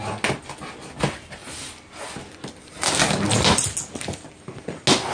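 Cardboard shipping box being opened by hand: packing tape ripped off with a long tearing crackle about three seconds in, then a sharp snap as the cardboard flaps are pulled apart.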